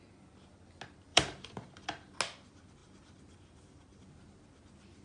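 About six light clicks and taps within a couple of seconds, the loudest about a second in: makeup brushes and an eyeshadow palette being handled.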